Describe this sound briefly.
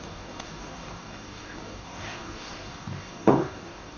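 A sharp knock as a small plastic plate is set down on a blanket-covered floor.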